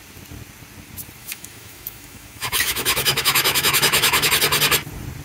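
A pen nib scratching quickly back and forth on paper for about two seconds, laying down a stripe of ink, with a few faint ticks before it.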